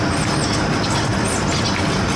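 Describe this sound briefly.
Short scratchy rasps and clicks from American red squirrels at a wire-cage bird feeder.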